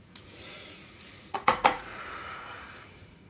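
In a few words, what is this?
razor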